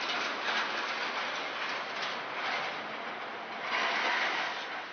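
Rushing, clattering city noise that swells and fades several times, loudest about four seconds in, with little deep rumble.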